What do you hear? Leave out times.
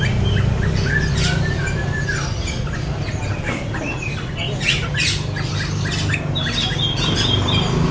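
Many caged birds chirping and squawking in short, overlapping calls, with quick trills now and then. A steady low hum and scattered clicks run underneath.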